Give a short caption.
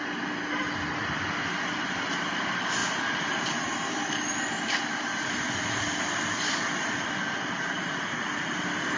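City buses running and idling amid street traffic: a steady engine drone with a few light clicks.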